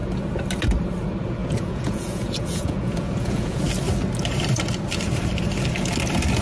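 Close-up handling noise: a sharp knock, another about a second later, then light clicks and rustling as small objects are handled.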